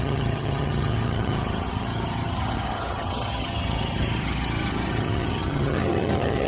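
Brush cutter engine running steadily at idle, then revved up about five and a half seconds in to a higher, louder steady note as the nylon line head spins up. Near the end a hiss joins it as the line starts cutting grass.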